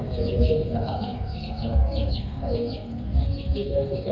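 Small birds chirping, quick high calls that each sweep downward, repeated in short runs, over a lower pitched sound and a steady high hiss.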